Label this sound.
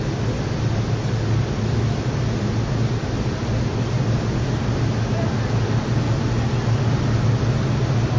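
waterfall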